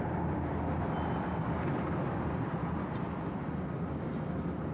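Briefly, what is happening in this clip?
Demolition excavator at work: its diesel engine runs steadily.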